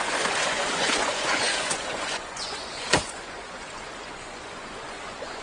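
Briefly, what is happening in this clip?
Water splashing and sloshing as a person crawls out of a shallow river.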